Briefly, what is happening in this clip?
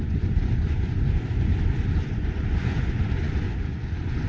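Strong storm wind buffeting the microphone: a loud, steady low rumble of blowing wind.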